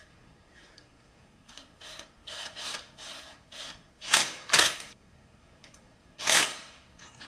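Cordless drill-driver running in about nine short bursts on the screws of a Honda Cub engine's clutch cover; the last four bursts are the loudest.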